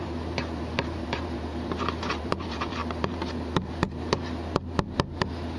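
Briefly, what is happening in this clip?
Light clicks and taps of a metal probe and a clear plastic tray being handled.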